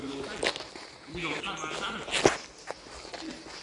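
A few footsteps on a tarmac drive, with faint voices talking at a distance.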